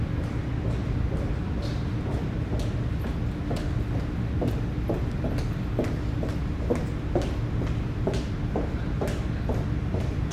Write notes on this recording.
sound of the bridge on the +15 walkway Calgary